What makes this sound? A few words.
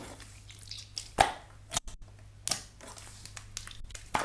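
slime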